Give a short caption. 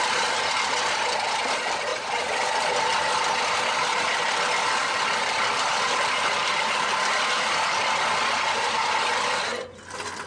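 Remington 16-inch push reel mower running through grass: the spinning reel whirs and its freshly sharpened blades cut against the bed knife.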